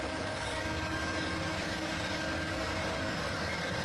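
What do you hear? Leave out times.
Amtrak GE Genesis P42DC diesel locomotives pulling in alongside, growing louder as they come close.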